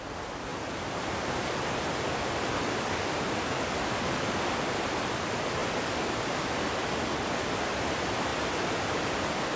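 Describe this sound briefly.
Whitewater torrent of snowmelt rushing over rocks.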